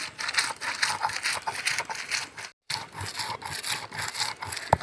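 Stone muller rubbed back and forth over a flat grinding stone (sil-nora), crushing coriander leaves, garlic leaves and fried garlic into a paste: repeated gritty scraping strokes, with one sharp knock near the end.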